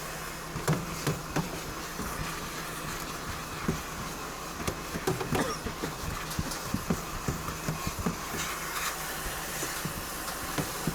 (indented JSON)
{
  "title": "Washing Car Service",
  "date": "2011-03-08 13:50:00",
  "description": "Inside a car being washed! Applied limiter.",
  "latitude": "41.40",
  "longitude": "2.13",
  "altitude": "129",
  "timezone": "Europe/Madrid"
}